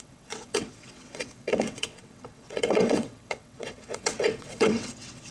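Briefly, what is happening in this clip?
Screwdriver and metal spring clips clicking, scraping and knocking irregularly against the outboard's front panel tabs as the rusted retaining clips are pushed in and resist coming out. A faint steady low hum runs underneath.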